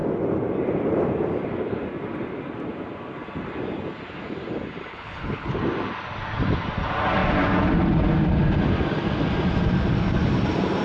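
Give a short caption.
De Havilland Canada Dash 8-400 (Q400) turboprop airliner's engines and propellers droning as it lands and moves along the runway, swelling and fading as it passes.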